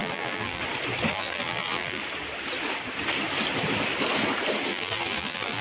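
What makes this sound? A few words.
water lapping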